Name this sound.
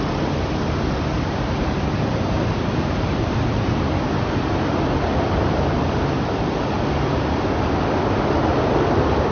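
wind, siren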